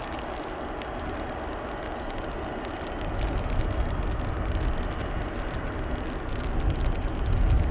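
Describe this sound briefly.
Boeing 777F's twin GE90 turbofan engines running as the freighter rolls along the runway, with a steady jet whine.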